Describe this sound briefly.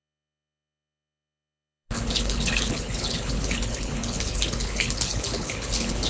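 Water running and splashing around a small bathtub, a steady water noise with scattered light clicks.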